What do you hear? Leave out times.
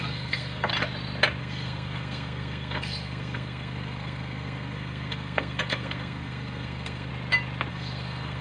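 Scattered metallic clicks and clinks as hand tools are handled at a car wheel.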